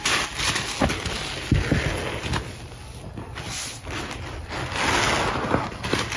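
Foam-soaked sponges squeezed and squished by rubber-gloved hands in a bowl of thick Ajax paste suds: wet squelching and fizzing foam, with a few sharp squelches in the first half, the loudest about one and a half seconds in.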